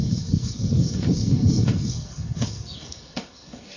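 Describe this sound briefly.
A few short bird chirps and scattered light knocks.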